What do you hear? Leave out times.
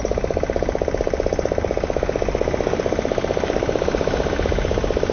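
Outboard motor of a small fishing boat idling steadily, a fast, even chugging.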